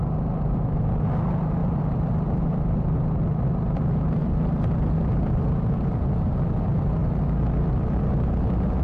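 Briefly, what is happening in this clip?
Yamaha XT660R's single-cylinder four-stroke engine running at road speed under a heavy rush of wind.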